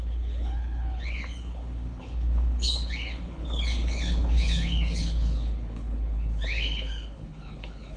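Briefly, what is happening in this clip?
Kittens mewing in short, thin cries that rise and fall, one after another, mixed with high chirping.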